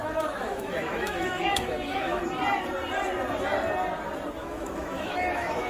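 Chatter of several people talking over one another in a busy market, with a couple of brief sharp clicks between a half and one and a half seconds in.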